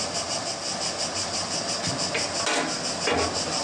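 National Gas Engine stationary gas engine running slowly, a steady mechanical sound with two sharp metallic knocks about half a second apart in the second half.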